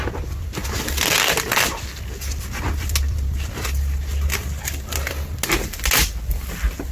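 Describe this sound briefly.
Handling of a fabric laser enclosure: the cloth rustles, and a few sharp clicks and knocks come as its metal support rods are fitted.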